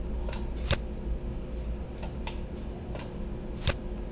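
Two sharp computer mouse clicks, one about a second in and one near the end, with a few fainter ticks between them.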